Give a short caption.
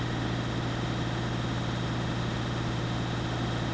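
Vertical milling machine running.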